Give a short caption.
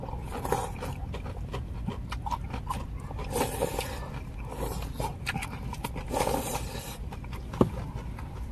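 Mouth sounds of eating sundae gukbap (Korean blood-sausage soup) in a car: chewing and slurping broth, with a couple of louder slurps, and small clicks and scrapes of chopsticks and a spoon against plastic takeaway bowls.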